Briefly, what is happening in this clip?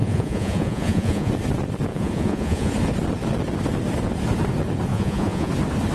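The running noise of a steam-hauled passenger train, heard from a carriage window, under a loud steady rush of wind buffeting the microphone.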